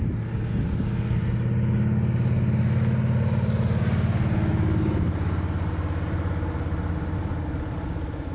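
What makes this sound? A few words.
engine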